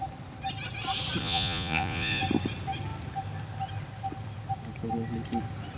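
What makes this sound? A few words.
animal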